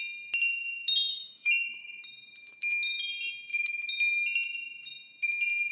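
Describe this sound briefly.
Tubular wind chime struck again and again at an uneven pace, several clear high notes ringing on and overlapping.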